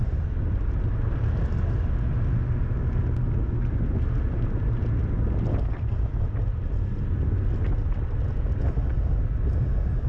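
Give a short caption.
Wind buffeting the microphone of a snowmobile under way, with its engine running steadily underneath. The low rumble of the wind is the loudest part.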